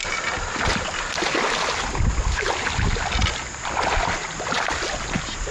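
Irregular splashing and sloshing of shallow creek water as a wading angler moves through it and a hooked smallmouth bass thrashes at the surface while being netted.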